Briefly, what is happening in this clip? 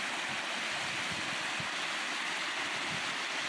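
Small stream of muddy water rushing over stones and gravel in a shallow rocky bed, a steady even rush.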